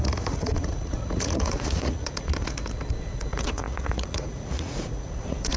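Soft rustling and scratching of bedding and pillow fabric in short irregular bursts with small clicks, as a kitten plays and claws among the pillows. There is a denser rustle about a second in and another near the end.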